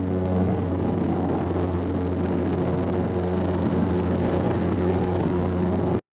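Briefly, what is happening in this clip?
Cabin noise of a Bombardier Q400's Pratt & Whitney PW150A turboprops during the climb after takeoff: a loud, steady propeller drone with a low hum and its overtones.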